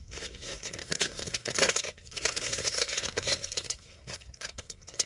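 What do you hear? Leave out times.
Kit Kat's wrapper crinkling and crackling as it is handled.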